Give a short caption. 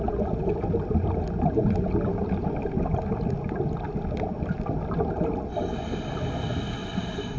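Underwater ambience.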